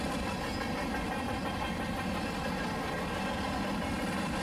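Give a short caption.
A freight train of covered hopper cars rolling past in a steady rumble, with a steady drone running underneath.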